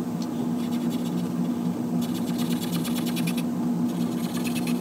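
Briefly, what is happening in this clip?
Felt-tip markers scribbling on paper in short, repeated strokes, over a steady low hum.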